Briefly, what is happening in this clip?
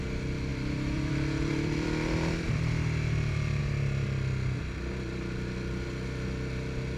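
Ducati Hypermotard's L-twin engine on the road, heard from the rider's chest.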